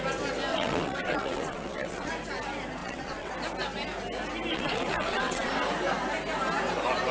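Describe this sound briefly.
Indistinct chatter of many people talking at once in a large hall, with no single voice standing out.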